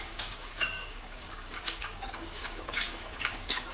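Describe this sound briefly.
Two people eating noodles with chopsticks: slurping and sucking up food, with short clicks of chopsticks and bowls.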